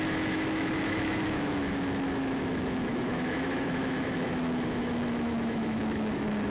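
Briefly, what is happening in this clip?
Snowmobile engine running steadily at speed, its pitch rising and falling as the throttle is eased and opened, loud throughout.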